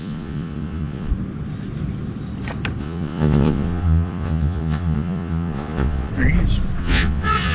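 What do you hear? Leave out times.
Bow-mounted electric trolling motor humming steadily.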